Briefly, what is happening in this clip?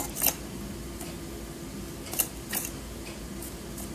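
Irregular light clicks and taps of Society finches pecking seeds from a tiny cup and stepping and pecking on a miniature plastic keyboard, over a steady low hum.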